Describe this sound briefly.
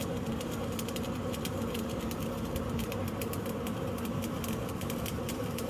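Truck-mounted borewell drilling rig running: a steady engine drone with irregular, rapid clicking and rattling over it.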